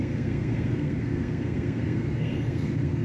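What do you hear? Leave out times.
Steady low hum and rumble inside a CTrain light-rail car at a station platform.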